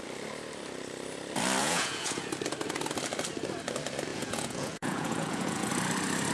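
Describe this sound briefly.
Trials motorcycle engines revving in repeated short bursts, pitch rising and falling sharply as the bikes are driven up a steep dirt and rock section.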